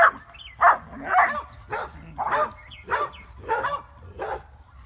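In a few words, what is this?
dog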